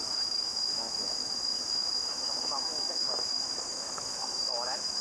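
A steady, high-pitched insect drone, with faint voices now and then.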